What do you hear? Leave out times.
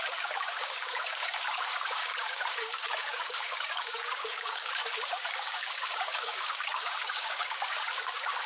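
A small creek waterfall trickling and splashing over tree roots, a steady light splashing with no deep rumble, with rain falling on leaves.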